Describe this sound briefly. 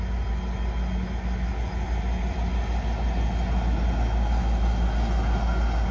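Diesel-hauled grain train running past.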